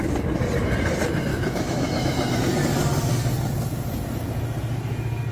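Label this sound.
train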